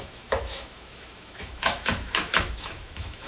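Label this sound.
wooden board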